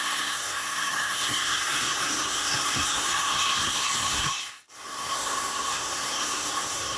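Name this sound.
circular saw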